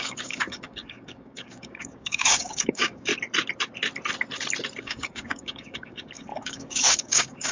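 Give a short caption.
Lay's potato chips being bitten and crunched in the mouth, with the dry rustle of chips picked from a pile, coming in repeated bursts of sharp crackles.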